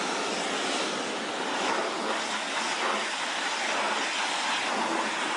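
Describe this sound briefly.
High-pressure washer jet spraying hard onto stone, a loud steady hiss with small surges as the spray moves.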